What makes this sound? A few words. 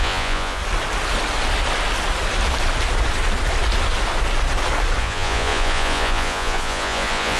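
lake waves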